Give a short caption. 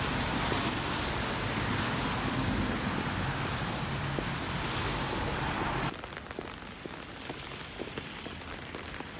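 Outdoor street noise while walking.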